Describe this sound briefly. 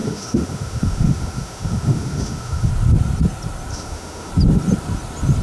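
Gusty wind buffeting the microphone in irregular low rumbles that rise and fall, with faint, short high bird chirps scattered throughout.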